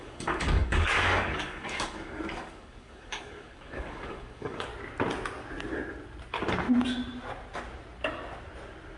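An interior door opening, with a loud rush of noise about half a second in, followed by scattered small clicks and knocks.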